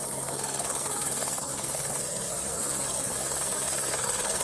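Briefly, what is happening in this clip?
Firefighting helicopter hovering low over the water while its bucket fills, the rotor noise loud and even under a steady high whine.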